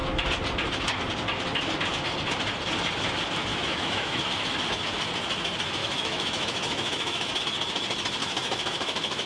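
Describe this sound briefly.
Soquet roller coaster train being hauled up its chain lift hill: the lift chain and drive run steadily with a high whine and rapid, continuous clicking of the anti-rollback ratchet.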